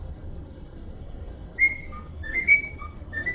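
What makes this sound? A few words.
cockatiel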